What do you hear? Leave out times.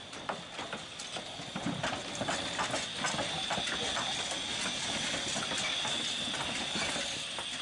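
Narrow-gauge forest railway train on the move.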